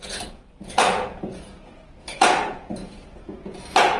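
Three sharp metallic clicks about a second and a half apart, each ringing briefly: a hex Allen key clicking on a bolt head as it is turned and reset, working loose a slow-to-open bolt.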